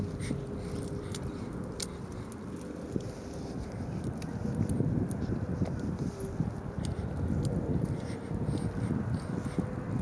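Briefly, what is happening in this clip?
Outdoor walk with a baby stroller.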